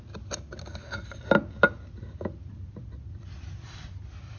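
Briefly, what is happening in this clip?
Ceramic tile being hung on a small metal picture hook against a wooden panel: a run of light clicks and scrapes.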